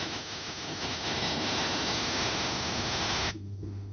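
Aerosol can of party string spraying in one continuous hiss, cutting off suddenly about three and a half seconds in.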